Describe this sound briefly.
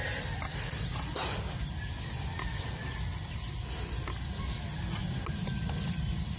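A rooster crowing faintly in the distance over a steady low rumble of wind and handling noise, with scattered sharp clicks and knocks.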